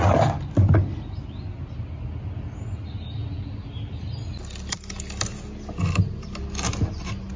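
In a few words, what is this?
pincers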